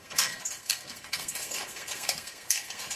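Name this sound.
chain hoist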